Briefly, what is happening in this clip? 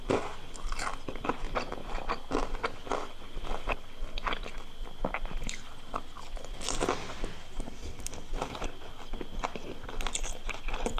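Close-miked crunching and chewing of crisp Korean fried food (twigim): many sharp, crackly bites and crunches with wet chewing between them.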